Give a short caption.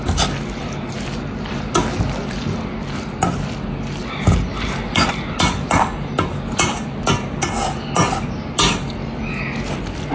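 Metal spoon tossing shredded mango salad in a stainless steel bowl.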